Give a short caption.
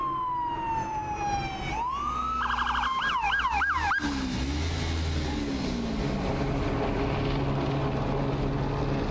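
Police car siren sounding a long wail that falls slowly in pitch and rises again.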